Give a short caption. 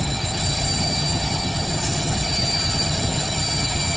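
Indian Railways EMD diesel locomotive's engine running as it slowly pulls a train out of the station.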